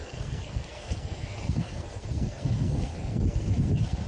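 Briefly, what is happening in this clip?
Wind buffeting the microphone in gusts.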